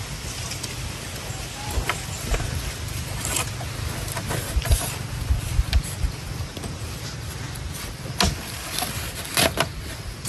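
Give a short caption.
Thin split-bamboo strips clicking and rustling as they are woven by hand into a mat, with scattered sharp taps.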